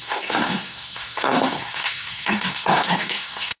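Steel ladle scraping and clinking against a steel kadai while ridge gourd cubes sizzle in hot oil, stirred and scooped out once they are light brown. The sound cuts out briefly just before the end.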